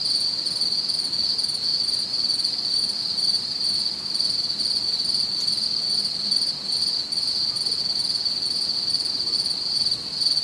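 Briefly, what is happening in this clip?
Crickets chirping in a faint, steady high-pitched trill.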